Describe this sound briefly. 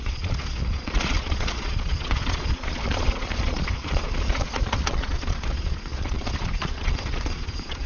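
Mountain bike descending rocky dirt singletrack: heavy wind rumble on the camera microphone, with tyres crunching over dirt and stones and the bike rattling over bumps. A thin steady high whine runs underneath.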